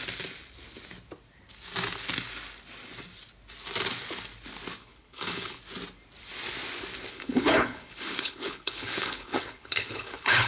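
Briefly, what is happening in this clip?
Hands pressing and kneading slime covered in gold leaf, the foil crinkling and tearing in uneven bursts with a few sharper crackles.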